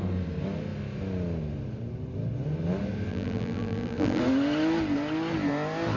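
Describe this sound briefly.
Drift car engine revving hard, its pitch rising and falling again and again as the throttle is worked through the slides, with tyre squeal during the drifts.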